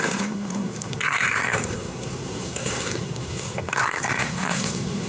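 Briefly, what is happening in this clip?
Thick Ceylon gooseberry jam boiling in a metal pot while a slotted metal spoon stirs it.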